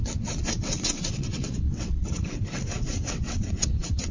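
Damp paintbrush bristles scrubbing over pastel-chalk weathering on a card model platform, working the powder to lighten a dark patch: faint, quick scratchy strokes, several a second.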